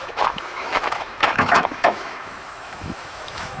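Hood of a Renault Logan 2 being unlatched and raised: a few short, sharp clicks and knocks from the hood catch and lid, the sharpest about two seconds in.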